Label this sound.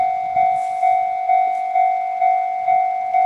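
crossing bell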